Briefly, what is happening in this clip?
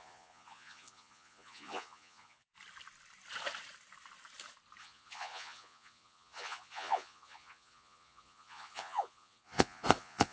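Shallow stream water splashing and dripping as a person wades and reaches into it.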